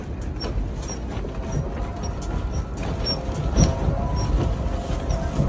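Building shaking in a strong earthquake: a low rumble with rattling, knocking and creaking from the window and frame, and a faint high squeak repeating two or three times a second.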